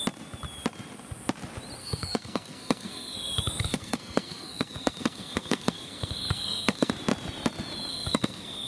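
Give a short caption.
Fireworks display: aerial shells bursting in a rapid, continuous run of bangs and crackles, with repeated falling whistles above them.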